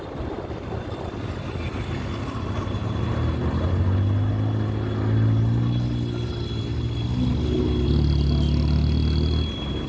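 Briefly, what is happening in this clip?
Motorcycle engine running on the move, its pitch rising and falling several times with the throttle, with road and wind noise.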